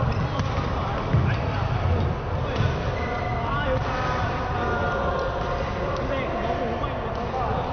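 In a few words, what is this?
badminton racket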